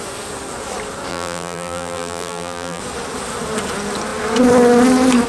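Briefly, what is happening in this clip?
Honeybees buzzing over an open hive: a faint steady hum.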